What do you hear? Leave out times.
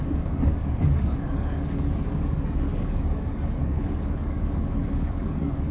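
Class 115 diesel-mechanical multiple unit running along the line, heard from the driver's cab: a steady low rumble of engine and wheels on the rails.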